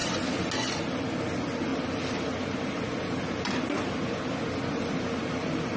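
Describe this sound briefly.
Pechay and mushrooms sizzling in a stainless-steel wok while a metal spatula stirs them, clinking and scraping against the pan every so often.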